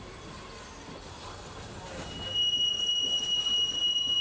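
Passenger train coach rolling along the track with a steady rumble; a little over one and a half seconds in, the wheels set up a steady high-pitched squeal against the rails that is the loudest sound.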